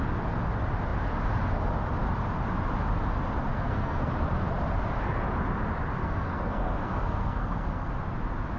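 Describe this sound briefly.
Steady road traffic noise from nearby cars.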